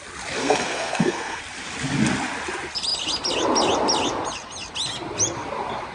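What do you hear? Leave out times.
Small waves washing onto a sandy shore.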